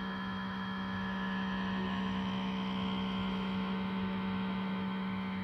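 Laptop running with a steady mechanical hum and a fainter high whine, a little louder in the middle. This is the strange 'motor noise' that the owner puts down to a computer that has not been maintained.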